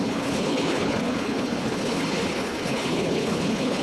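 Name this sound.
background noise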